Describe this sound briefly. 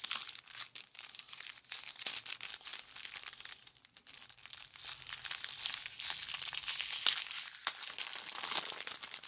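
A 1990 Topps baseball card pack wrapper being torn open and crinkled.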